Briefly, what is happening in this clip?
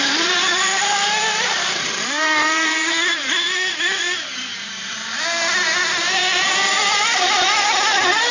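Nitro RC monster trucks' small two-stroke glow engines revving hard and easing off over and over as they drive and hit the jump, pitch rising and falling.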